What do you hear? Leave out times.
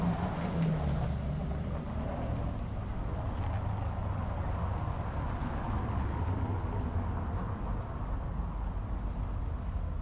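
Street traffic: a steady low rumble of motor vehicles on a city street.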